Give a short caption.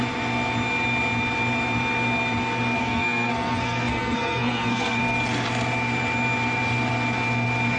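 Aobosi cold press (slow masticating) juicer running with a steady motor hum and whine.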